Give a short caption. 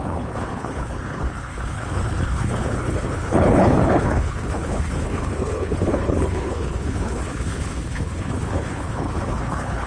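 Wind rushing over the microphone of a moving motorbike, over a steady low engine and road rumble.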